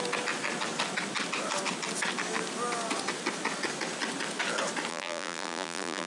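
Felting needle stabbing quickly and repeatedly through wool into a styrofoam block, a run of short crunching stabs at about five a second.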